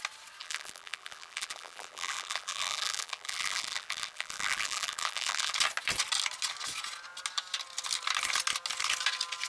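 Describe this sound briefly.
Cardboard carton of a breaker panel being opened by hand: flaps pulled apart and cardboard scraping, rubbing and crackling in irregular bursts.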